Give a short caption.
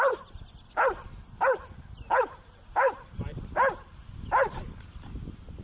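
Dutch Shepherd barking in protection work.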